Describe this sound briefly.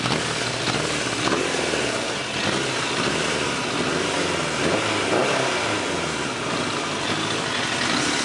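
1992 Suzuki Katana 600's four-cylinder engine, running again on rebuilt carburettors, revving up and down over and over.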